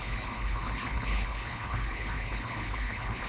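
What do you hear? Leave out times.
Steady vehicle driving noise at road speed: a constant low wind rumble over the microphone mixed with engine and tyre noise, picked up by a camera mounted on the outside of the vehicle.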